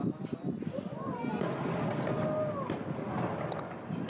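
Fireworks going off: several sharp bangs, the loudest about one and a half seconds in, over the chatter of a crowd of onlookers.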